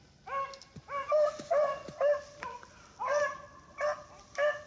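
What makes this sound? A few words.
dog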